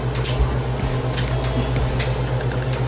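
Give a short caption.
Serving spoon knocking and scraping against a cooking pot as chicken is added over the rice, with a few sharp clinks.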